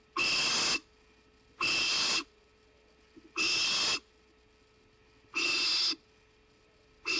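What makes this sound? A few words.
owl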